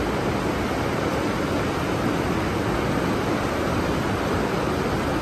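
Steady rain falling, an even hiss with no breaks or separate drops standing out.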